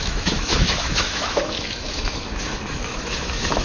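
Mountain bike ridden over a rough dirt trail: steady tyre and ground noise with a low rumble, broken by scattered clicks and rattles from the bike.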